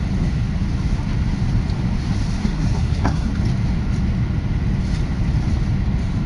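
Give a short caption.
Electric commuter train running at speed, heard from inside the carriage: a steady low rumble of wheels and motors.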